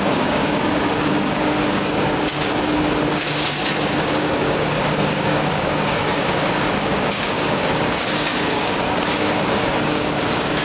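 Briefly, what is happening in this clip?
Clay-brick production machinery running with a steady multi-tone hum, with scattered sharp knocks and clacks as bricks are handled and stacked.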